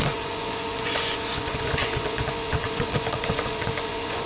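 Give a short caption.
Typing on a computer keyboard.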